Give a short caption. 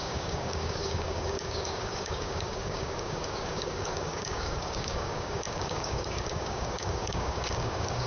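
Lump charcoal burning in a clay charcoal stove, crackling and popping with irregular sharp ticks, while a brush cutter muffler heats on it to burn off carbon.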